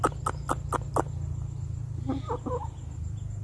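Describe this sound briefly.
Aseel rooster clucking.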